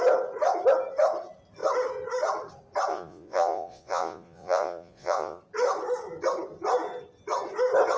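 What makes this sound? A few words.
dog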